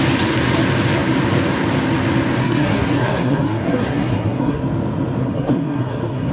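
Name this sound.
frying food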